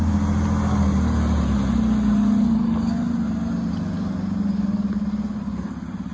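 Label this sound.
fire engine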